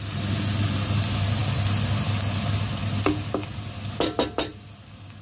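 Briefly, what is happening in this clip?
Diced onion sizzling in hot oil in a frying pan, stirred with a spatula.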